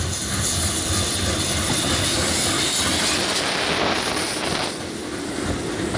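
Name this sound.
steam train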